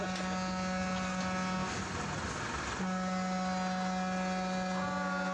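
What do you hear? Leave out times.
Roll-on/roll-off ferry's engines running.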